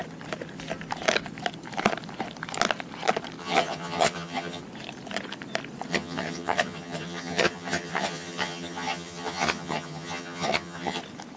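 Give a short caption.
A Doberman gnawing on a piece of raw food held between her paws.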